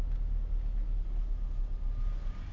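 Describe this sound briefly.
Low, steady rumble of the 2000 Jeep Cherokee's 4.0-litre PowerTech inline-six idling, heard from inside the cab.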